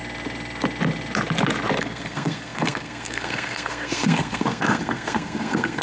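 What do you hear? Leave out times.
Scattered hard plastic clicks and knocks as a Magpul polymer ammo can is handled and its latches and lid are worked open.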